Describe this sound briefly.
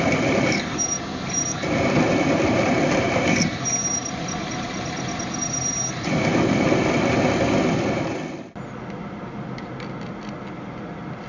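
Metal lathe running while a tailstock-held twist drill bores the 8.8 mm tapping hole in a steel part: a steady machine hum.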